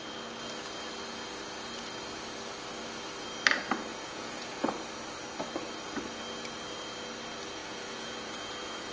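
Electric pottery wheel running with a steady motor hum as it spins the clay. A few light knocks and clicks come between about three and six seconds in, and once more near the end.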